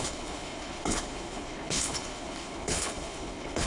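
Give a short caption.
Hatchet chopping into wood.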